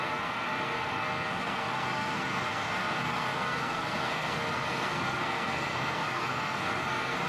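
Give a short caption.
Steady, loud running noise of spray-painting equipment: a water-curtain spray booth's fan and water together with a siphon-feed air spray gun in use. The noise holds even throughout, with a faint hum of several steady tones under the rush of air.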